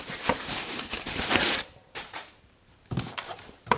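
Foam packing sheet crinkling and rustling as it is unwrapped from a plastic alarm siren cover. It stops for about a second midway, then comes back as lighter crackles with one sharp click near the end.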